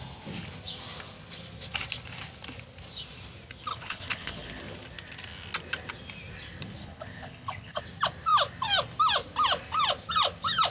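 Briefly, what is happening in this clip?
Golden retriever puppy whimpering.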